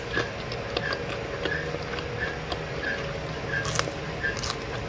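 Crisp fried chicken skin crackling and clicking as the piece is pulled apart by hand, a few sharp clicks with the strongest about four seconds in. A faint short high chirp repeats about two and a half times a second behind it.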